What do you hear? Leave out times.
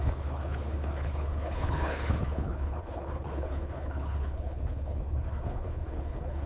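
Trail bike engine running steadily under way, with a continuous low drone and road and wind noise, and a couple of brief knocks from bumps in the track.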